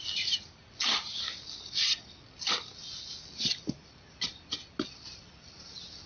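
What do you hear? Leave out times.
Long-handled hoe chopping into damp soil: about ten sharp strikes at irregular intervals, with a scrape of loosened dirt between them.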